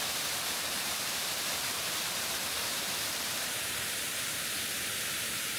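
Steady, even hiss of rushing water.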